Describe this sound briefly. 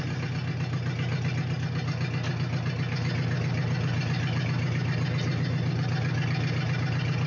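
An engine idling steadily at an even speed, with a rapid, regular beat and no change in pitch.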